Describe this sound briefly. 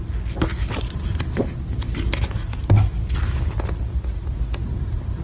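Pages of a softcover paper booklet being opened and turned by hand: soft rustles and light taps.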